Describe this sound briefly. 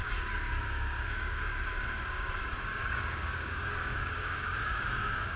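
Racing kart's engine heard onboard, running continuously with its pitch rising and falling as the throttle is worked through the corners, over a heavy low rumble.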